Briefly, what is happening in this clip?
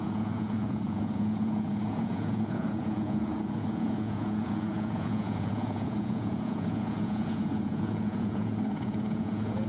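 Westland Sea King helicopter hovering low over water, a steady rotor and turbine engine noise that holds level throughout.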